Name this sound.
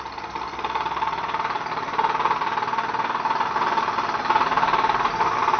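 toy steam engine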